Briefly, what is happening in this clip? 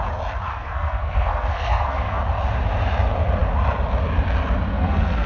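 Jet aircraft engines running at high power on a take-off, a loud, steady roar with a hiss above it.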